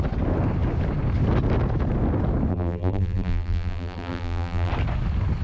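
Wind buffeting the microphone while a mountain bike runs fast down a dry dirt singletrack, with a steady low rumble from the tyres on the trail and scattered knocks and rattles as the bike goes over bumps.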